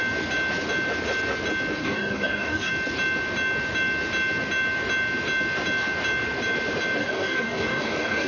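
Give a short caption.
Freight train of tank cars rolling past at steady speed: a continuous rumble of wheels on rail with faint clacks, and a steady high-pitched tone held over it.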